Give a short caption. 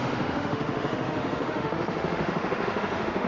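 Loud, steady engine and road noise from a convoy of race team cars driving past.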